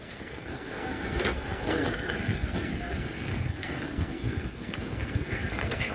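Steady low rumble and jostling from riding a bicycle along a rough path, with a few sharp clicks and knocks from the bike.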